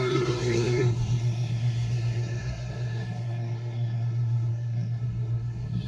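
A vehicle horn honks once for about a second, over a steady low engine drone from road traffic and machinery.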